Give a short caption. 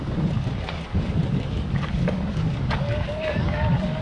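Wind rumbling on the microphone, with distant voices of players calling out across the field.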